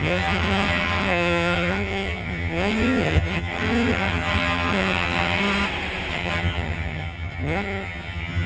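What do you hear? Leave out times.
125 cc two-stroke motocross bike engine, heard from a camera on the bike, revving up and dropping back again and again as the rider races around the track. Low thumps and wind rumble on the microphone come through under the engine.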